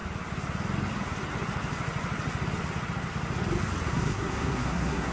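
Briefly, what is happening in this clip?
Segway 600 L 4x4 ATV's engine running as it wades through a fast river, growing steadily louder as it comes closer, over the rush of the flowing water.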